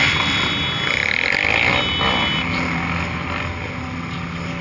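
Motorcycles idling and revving at close range in a slow-moving group. A loud, high-pitched blast comes about a second in and lasts under a second, followed by a steady engine note.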